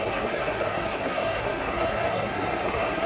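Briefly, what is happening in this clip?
TOS horizontal milling machine running with its knee travelling vertically under power feed: a steady mechanical whir from the feed drive and motors, even throughout.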